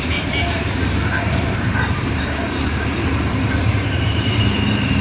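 Outdoor background: a steady low rumble with faint distant voices.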